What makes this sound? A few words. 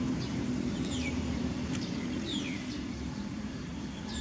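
bird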